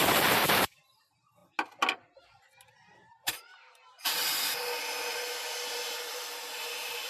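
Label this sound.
air blow gun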